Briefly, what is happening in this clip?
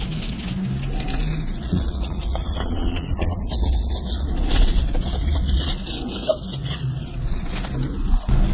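Dry bast fibres rustling and crackling faintly as they are twisted and knotted by hand.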